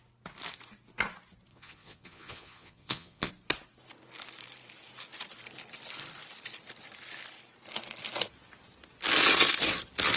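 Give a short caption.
Slime squished and kneaded by hands. First come separate sharp pops from air pockets in clear slime.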